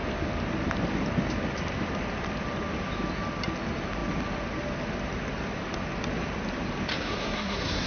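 Steady rain falling on wet tarmac, an even hiss with scattered sharp raindrop ticks.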